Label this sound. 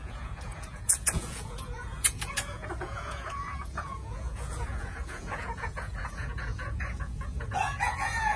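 rooster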